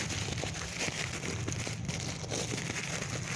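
Plastic courier packaging crinkling and rustling as it is handled and opened, a dense run of small crackles throughout.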